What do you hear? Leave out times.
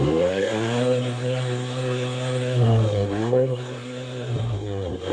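Volkswagen Golf GTI engine free-revving at the exhaust.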